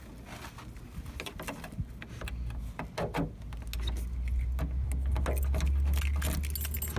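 A bunch of car keys jangling on their ring as a key is worked into a Jeep Grand Cherokee's door lock, with several sharp clicks, the strongest a little over two and a half seconds in and near the end. A low rumble runs through the middle.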